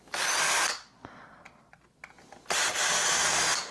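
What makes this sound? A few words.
cordless drill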